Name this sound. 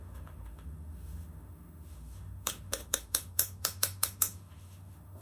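clicks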